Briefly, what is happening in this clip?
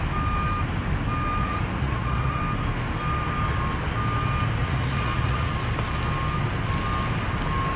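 Warning beeper of an autonomous 2000 Chevrolet Blazer sounding a steady repeating beep, the signal that the vehicle is in run mode under self-driving control, over the low hum of its engine and tyres.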